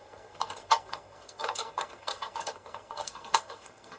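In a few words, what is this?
screws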